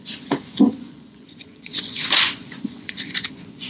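Pages of a hardcover Bible being turned by hand: a couple of light ticks, then a rustling swish of paper about two seconds in, followed by a few more small ticks.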